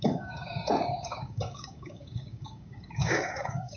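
Lake water making small drips and light splashes, with a few sharp ticks in the first second and a half and a short swell of water noise about three seconds in.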